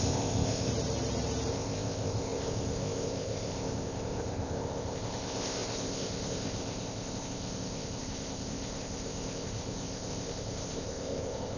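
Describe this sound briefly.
Tractor-driven Hudabiah wheat thresher running steadily: a hum from the drum, pulleys and belts under a loud hiss.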